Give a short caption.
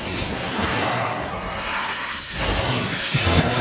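Small waves breaking and washing up over a shingle beach.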